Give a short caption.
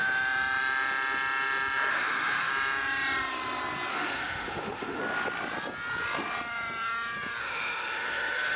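Thunder Tiger Raptor 50 nitro RC helicopter flying manoeuvres: its two-stroke glow engine and rotors run continuously, the pitch sliding up and down as it flies.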